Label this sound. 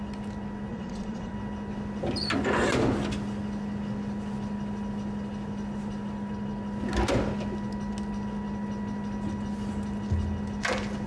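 vending machine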